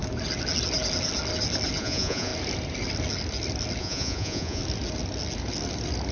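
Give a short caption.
Spinning reel being cranked steadily as a hooked trout is played in.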